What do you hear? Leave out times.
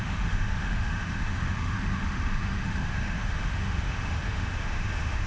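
Steady low-pitched background noise inside an Airbus A350-900, with a thin, faint high tone that comes and goes.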